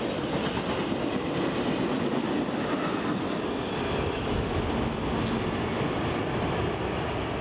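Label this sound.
train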